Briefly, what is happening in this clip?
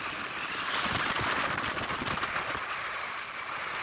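Wind rushing over a phone microphone, mixed with road noise, while riding in the open back of a moving vehicle at highway speed; it swells and eases in gusts.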